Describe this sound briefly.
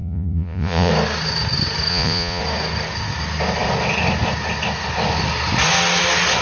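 Cordless drill boring holes through the metal framing profile of a fibre-cement wall panel.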